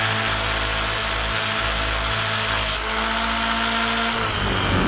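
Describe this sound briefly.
Model airplane's motor and propeller heard from an onboard camera, running steadily with small shifts in pitch.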